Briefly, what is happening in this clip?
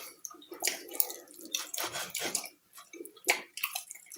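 Knife and fork cutting through a pizza on a wooden board.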